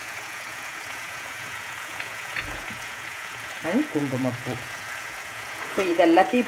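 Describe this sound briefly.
Grated carrot, milk and kova cooking down in an aluminium pan over a medium gas flame, sizzling steadily, with a steel spoon stirring now and then.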